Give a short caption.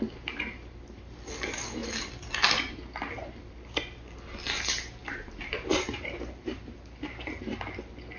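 Mouth sounds of a man eating a turkey sandwich on a crusty roll: chewing and biting, with irregular sharp clicks and crackles.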